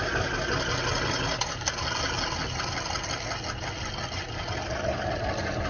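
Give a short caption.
Meat grinder running steadily while it grinds bananas through its plate, a continuous mechanical drone with a fast chugging pulse. The tone changes abruptly a few times.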